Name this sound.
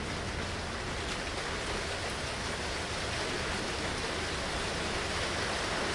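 rain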